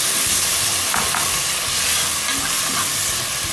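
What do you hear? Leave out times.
Blended cilantro sizzling in hot oil with sautéed onion and garlic in a non-stick pot as it is stirred with a spatula.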